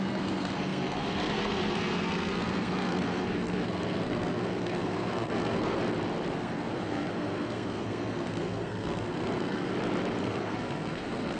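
Propeller airliner's engines running steadily, a low hum of many tones with a rushing noise over it.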